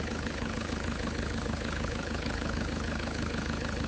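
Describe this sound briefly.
Toyota Hilux 3.0 L four-cylinder turbo diesel (1KD-FTV) idling steadily.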